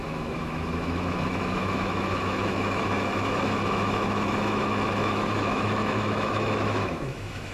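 Jet ski engine driving a Flyboard through its hose, running steadily under throttle with a whine. About seven seconds in the throttle comes off and the pitch falls away.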